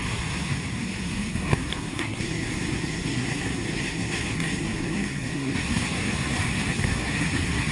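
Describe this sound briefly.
A Malibu Echelon ski boat's engine runs at towing speed over the rush of its wake and spray, with wind on the microphone.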